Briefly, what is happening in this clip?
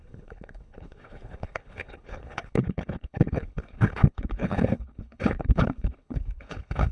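Handling noise from a hand-held camera: scraping, knocking and rubbing against the microphone, over a low rumble.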